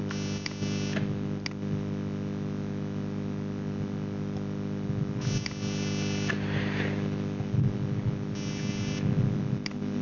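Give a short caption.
Steady electrical hum from the recording chain.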